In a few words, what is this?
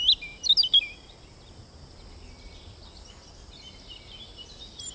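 songbird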